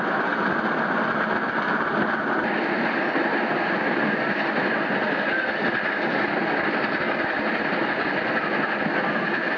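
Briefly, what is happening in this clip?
Moving passenger train behind Union Pacific 3985, a 4-6-6-4 Challenger steam locomotive working ahead, heard from an open coach window: a loud, steady rush of locomotive exhaust, rolling wheels and passing air, with no distinct beat.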